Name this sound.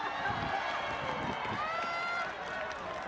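crowd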